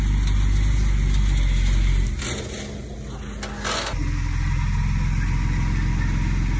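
Heavy diesel engine running steadily. About two seconds in, its low running drops away for nearly two seconds, then comes back.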